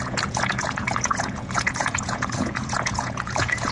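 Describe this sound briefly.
Dog lapping water from a stainless steel bowl: continuous rapid splashy laps of the tongue, with water slopping against the metal.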